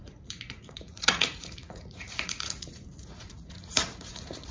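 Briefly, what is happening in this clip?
Cardboard shipping tube being picked and torn at by hand at its closed end: short, irregular tearing and crinkling rasps with pauses between them.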